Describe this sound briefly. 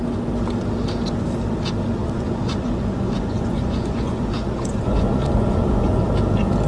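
Close-miked chewing of a bite of turkey sub sandwich.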